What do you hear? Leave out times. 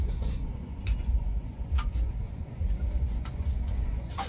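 Kitchen utensils clinking and tapping on stainless-steel mixing bowls in a scatter of short, sharp clinks, over a steady low rumble.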